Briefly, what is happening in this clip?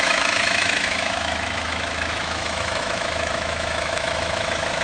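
A Mazda Bongo Friendee's 2.5-litre turbo-diesel engine idling steadily.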